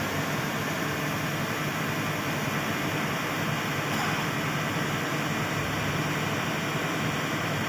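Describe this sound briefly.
Boom truck's diesel engine running steadily, driving the crane's hydraulics as it lifts and lowers concrete culvert pipes; a constant low hum under a dense even noise.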